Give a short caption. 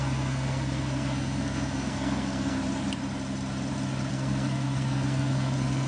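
Yanmar AJ323 combine harvester running steadily under load as it cuts and threshes rice, with a constant low engine drone.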